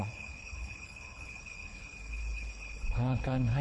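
A cricket's steady, unbroken high-pitched trill runs through a pause in a man's slow speech, over a low background rumble.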